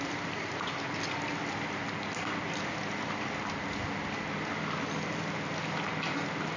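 Grapes being squeezed and crushed by a gloved hand inside a glass jar: faint wet squishing with a few scattered small clicks, over a steady low hum and hiss.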